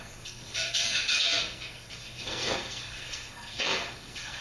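Rustling and light clattering of bicycle packaging being handled and pulled off, in three short bursts.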